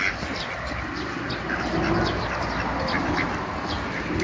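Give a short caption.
A flock of domestic geese and Muscovy ducks grazing.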